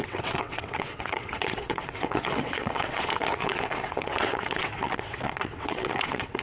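A homemade paper blind bag being crumpled and pulled open by hand: a continuous run of paper crinkling and crackling.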